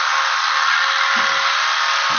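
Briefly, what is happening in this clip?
Electric animal clippers running at a steady buzz, trimming the hair of a cow's tail, with scattered low knocks.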